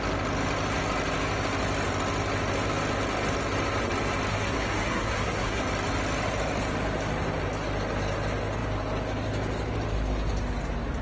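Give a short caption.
Hanomag farm tractor's diesel engine running as the tractor drives off over gravel.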